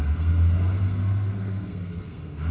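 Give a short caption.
Petrol chainsaw: a few light metallic clicks as it is handled.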